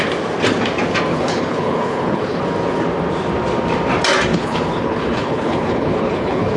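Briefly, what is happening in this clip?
Tram running along its track, heard from inside the car: a steady rumble of wheels on rails with a few sharp knocks.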